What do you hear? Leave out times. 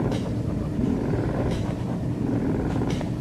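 Domestic cat purring close to the microphone: a low rumble that swells and fades with each breath. A few sharp clicks cut through it.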